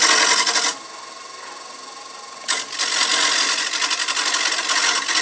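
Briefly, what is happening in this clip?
Turning chisel cutting a spinning wooden cylinder on a wood lathe: a steady rasping hiss from the cut.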